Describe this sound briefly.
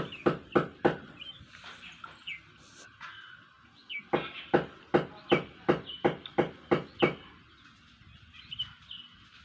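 Gray langur chewing bread close to the microphone.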